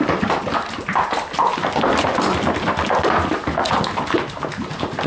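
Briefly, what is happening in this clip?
Car paint and thinner being shaken hard by hand in a lidded mixing cup: liquid sloshing with quick, irregular knocks and splashes.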